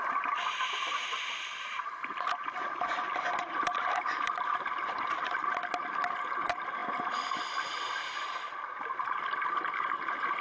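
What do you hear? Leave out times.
Scuba diver breathing through a regulator underwater.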